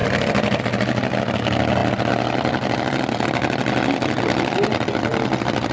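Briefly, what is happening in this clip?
Top Fuel dragster's nitromethane-fuelled engine running at a steady speed with a rapid, loud crackle.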